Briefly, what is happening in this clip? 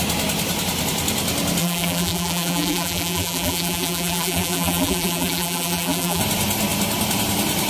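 Crane's diesel engine running steadily under load while hoisting a bridge girder, its engine note shifting slightly a couple of times.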